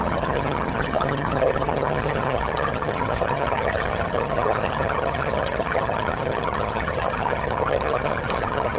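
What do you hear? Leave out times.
River water flowing and bubbling over a stony bed, heard through a camera held underwater: a steady rush with a fine crackle of small ticks.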